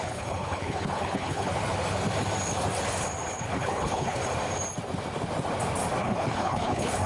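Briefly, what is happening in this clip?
A diesel-electric locomotive's engine runs loudly as it nears.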